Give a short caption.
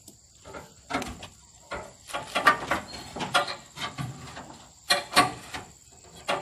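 Oil palm fruit bunches being hoisted with a long pole onto a heaped truck load.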